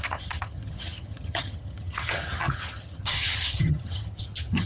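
Cats moving about and sniffing right at the microphone: scattered soft clicks, a short breathy rush a little after three seconds in, and a dull thump just after it.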